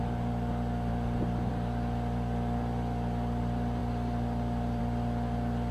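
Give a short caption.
Boat engine running steadily while cruising, heard from on board: a constant drone with several even, unwavering tones.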